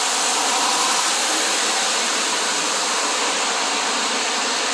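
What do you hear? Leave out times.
Lionel toy train running on its track: the Illinois Central GP9 locomotive's electric motor whirs steadily and the cars roll along the rails.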